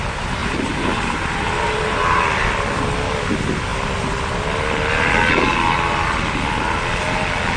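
Paramotor engine and propeller droning overhead, its pitch drifting slowly up and down, over a low rumble of wind.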